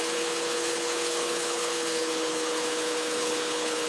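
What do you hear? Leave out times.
Two Hoover bagged upright vacuum cleaners, a Turbo Power 1000 and a Purepower 1500W, running together. Their motor hums shift in pitch several times as the Autosense switches power settings.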